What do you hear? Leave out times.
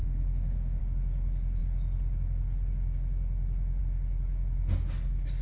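Steady low rumble of a moving double-decker bus heard from on board.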